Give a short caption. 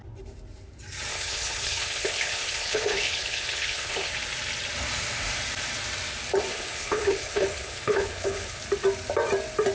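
Ground chili paste for sambal bawang dropped into very hot oil in a wok.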